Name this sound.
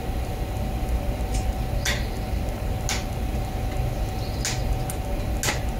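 screwdriver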